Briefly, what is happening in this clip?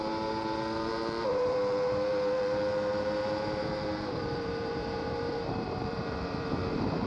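Sport motorcycle engine at high revs, heard from on the bike.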